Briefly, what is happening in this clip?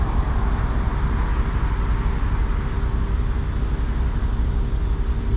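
Highway traffic: vehicles pass one after another, each one's tyre noise swelling and fading, over a steady low rumble.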